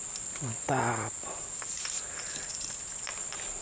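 Steady high-pitched insect chorus, cicadas or crickets, throughout. About half a second in there is a short vocal exclamation, and near the end two sharp clicks.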